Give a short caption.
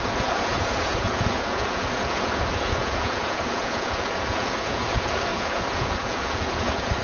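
A shallow mountain creek rushing over rocks: a steady, even water noise.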